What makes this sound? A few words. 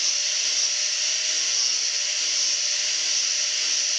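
angle grinder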